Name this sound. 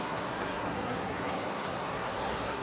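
ambient noise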